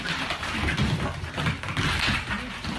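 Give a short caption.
Two dachshunds scuffling in play.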